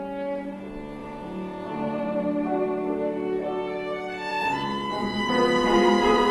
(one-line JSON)
{"title": "Alghero Sassari, Italy - An Evening at the Hotel San Francesco", "date": "2005-08-08 06:05:00", "description": "After a night out we returned to our hotel and found a classical recital taking place in the courtyard of our hotel.", "latitude": "40.56", "longitude": "8.31", "altitude": "17", "timezone": "Europe/Rome"}